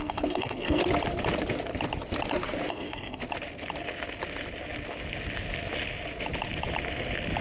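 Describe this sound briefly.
Mountain bike clattering and rattling over a rocky dirt trail, with irregular sharp clicks and knocks from the bike and wind buffeting the microphone.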